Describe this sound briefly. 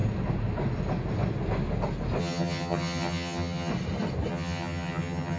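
Freight cars rolling past close by: a steady rumble and clatter of steel wheels on rail.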